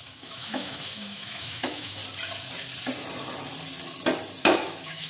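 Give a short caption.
Slit boiled eggs frying in oil and chili-turmeric masala in a non-stick pan, sizzling steadily, with a few sharp knocks of a wooden spatula against the pan as they are stirred and turned.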